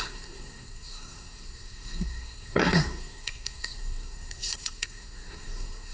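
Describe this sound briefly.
Scattered sharp clicks and clinks of small metal carburetor parts being handled on a workbench as a Predator 420 cc engine's carburetor is taken apart: the brass float bowl comes off and the plastic float is lifted out.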